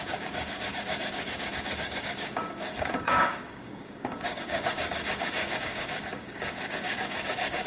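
Asian pear being grated on the fine side of a metal box grater: quick rasping strokes, about four a second. A single sharp knock comes near the middle, followed by a brief pause before the grating resumes.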